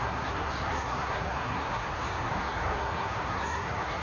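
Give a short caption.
Steady outdoor background noise.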